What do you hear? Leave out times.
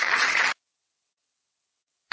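Audience applauding, an even wash of clapping.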